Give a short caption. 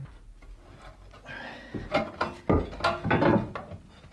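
Knocks and scrapes of a wooden block and a metal skid plate being shifted on a bottle jack under a vehicle, with a few sharp clunks.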